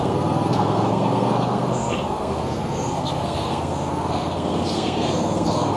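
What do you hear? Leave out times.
Outdoor nest-cam sound.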